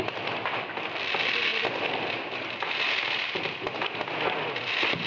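Diwali firecrackers going off continuously: a dense crackle with frequent sharp pops and bangs.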